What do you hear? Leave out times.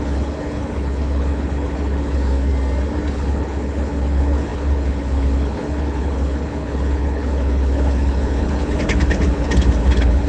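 Excavator's diesel engine running steadily with a constant hum and deep rumble.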